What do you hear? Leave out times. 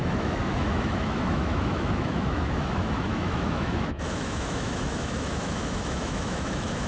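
Steady, loud rushing roar of steam venting from hot pyroclastic-flow deposits where rain water has reached the buried hot material: secondary, steam-driven (phreatic) activity.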